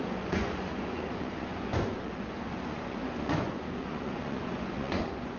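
Padded boxing gloves and focus mitts smacking together in four sharp hits about a second and a half apart, over a steady low hum.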